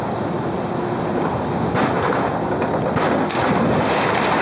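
Wind on the microphone over steady outdoor ambience, then from about two seconds in a run of sharp knocks from the springboard as a diver takes off, followed by a loud splash of his entry into the pool close to the microphone, with spray falling back.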